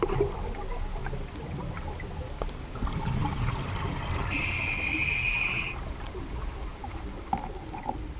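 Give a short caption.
A scuba diver breathing underwater through a regulator.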